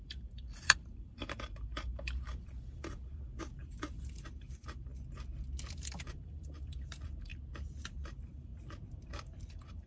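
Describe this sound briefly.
Close-up chewing of food.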